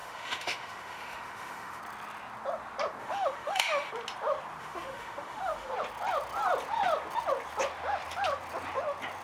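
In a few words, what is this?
puppy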